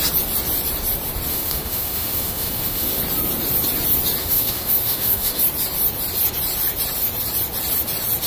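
Lead test swab tip rubbed against a lightly sanded painted steel car body panel, a faint, steady rubbing, during the 30-second rub of a lead paint test.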